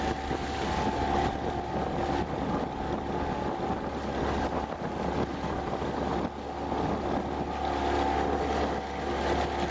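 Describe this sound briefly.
Motorboat engine running steadily at an even pitch, with wind buffeting the microphone.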